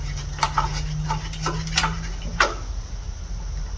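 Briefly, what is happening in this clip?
A run of light, irregular clicks and ticks from parts being handled and bolts being hand-started while a new electric starter is fitted to a lawn tractor engine, over a low steady hum.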